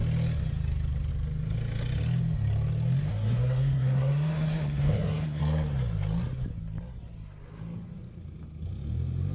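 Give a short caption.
Off-road 4x4 engine running under load and revving, with clattering and scraping as the vehicle works over the trail.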